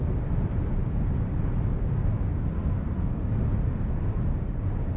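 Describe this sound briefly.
Mercedes-Benz Actros 1851 truck's straight-six diesel running, a steady low drone of engine and driving noise.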